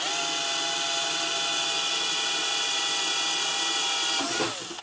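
Cordless drill running a small bit through the amplifier's metal chassis plate: a steady motor whine that drops in pitch and winds down to a stop near the end.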